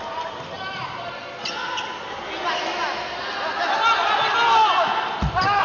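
Volleyball bounced on a hard court floor a few times in a large hall with crowd noise. A hard thump from the ball comes near the end.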